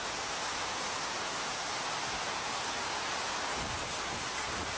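Hurricane eyewall wind and heavy driving rain: a steady rushing hiss that does not let up.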